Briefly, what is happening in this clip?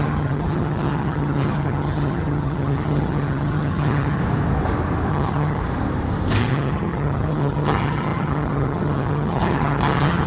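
Ice hockey rink during play: a steady wash of rink noise broken by a few sharp thuds and knocks.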